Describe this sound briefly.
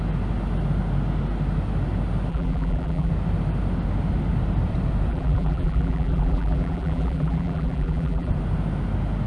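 Steady deep brown noise, a continuous low rushing hiss with no rise and fall.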